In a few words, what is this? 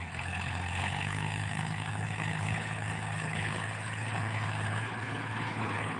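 tractor engine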